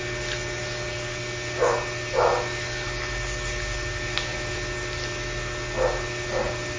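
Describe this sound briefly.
Steady electrical hum, with a few short, soft mouth sounds from a child chewing a banana.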